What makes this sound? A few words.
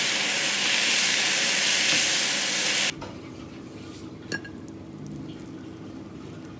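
frying pan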